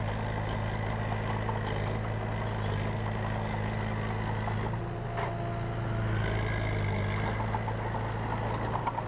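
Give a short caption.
Heavy diesel engines of earthmoving machinery running steadily.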